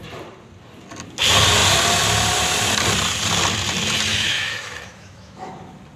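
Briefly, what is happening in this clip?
Electric hand drill boring into a wooden door for a lock fitting, running in three bursts with its pitch shifting under load.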